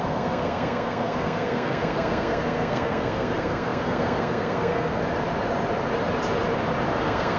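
Steady city street noise: a constant hum of traffic with no single event standing out.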